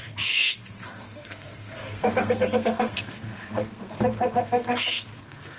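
Chickens clucking in two quick runs of rapid, evenly spaced clucks. Two short rushing noises, one soon after the start and one near the end, are the loudest sounds.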